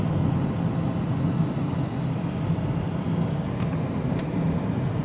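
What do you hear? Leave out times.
Car in motion at low speed, heard from inside the cabin: a steady low rumble of engine and tyres on asphalt, swelling briefly a couple of times.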